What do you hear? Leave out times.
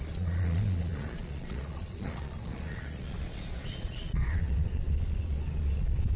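Insects droning steadily at a high pitch.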